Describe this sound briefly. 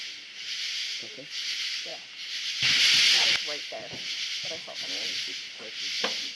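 Amplified night-time field recording played back as an EVP.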